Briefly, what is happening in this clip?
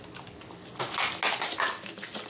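Water poured from a plastic gallon jug into a stockpot full of sliced mushrooms and vegetables, splashing onto them.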